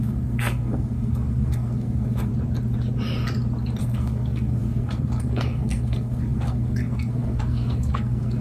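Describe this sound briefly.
Close-up mouth sounds of soft sweet bread being chewed: faint wet smacks and small clicks, scattered irregularly, over a steady low hum.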